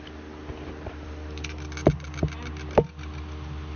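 Handling noise close to the microphone: a brief patch of rustling, then three sharp knocks, the last about three seconds in and the loudest, over a steady hum.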